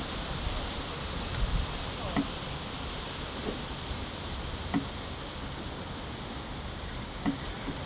Ares, A Coruña, Spain - Rain25082015LCG
Recorded from an attic window using a Zoom H2n.
25 August 2015, 00:32